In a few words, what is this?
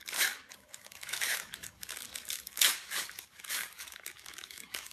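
paper wrapper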